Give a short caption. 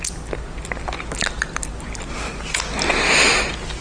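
Close-miked mouth sounds of eating tomato soup: wet clicks, lip smacks and chewing.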